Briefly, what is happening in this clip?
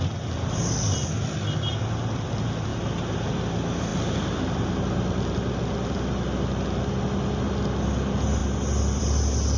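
Heavy truck engine running under way, heard from inside the cab, with a steady low hum and a high whine that comes and goes.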